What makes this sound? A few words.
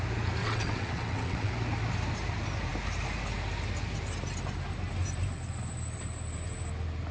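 diesel engine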